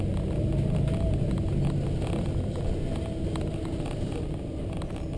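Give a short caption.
A 2010 Volvo B7RLE single-deck bus under way, heard from inside the cabin: its six-cylinder diesel engine and drivetrain run with a steady low rumble, with light clicks and rattles from the fittings.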